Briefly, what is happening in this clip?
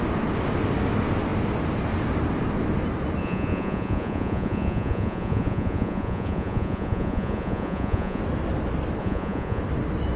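Subway trains on an elevated line.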